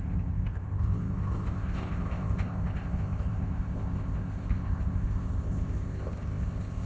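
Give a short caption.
Case 445CT compact track loader's diesel engine running steadily under load, its pitch rising and falling as the machine pushes and dumps gravel.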